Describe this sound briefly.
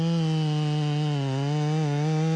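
Two-stroke top-handle chainsaw cutting through black cottonwood at full throttle.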